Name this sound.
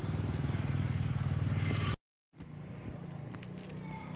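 engine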